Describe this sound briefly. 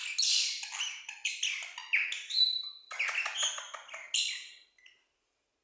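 Small parrots calling, a red-rumped parrot and a lovebird.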